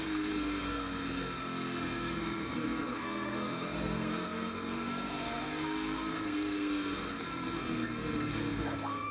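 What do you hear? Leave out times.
SK Modified race car V8 engine heard through an in-car camera at racing speed.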